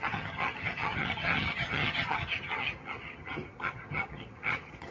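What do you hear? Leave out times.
Dogs panting hard during play, breath after breath.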